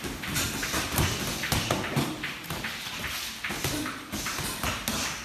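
Boxing gloves landing in sparring: irregular thuds and taps, several strong ones about a second in, near two seconds and near the end, with feet shuffling.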